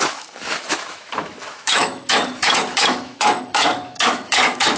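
Hammer striking the rusty steel push-guard mount of an International B414 tractor to free the push guard. A few lighter knocks at first, then steady blows about three a second from about two seconds in.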